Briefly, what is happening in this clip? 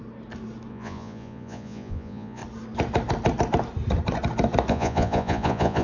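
Chef's knife chopping sage on a wooden cutting board.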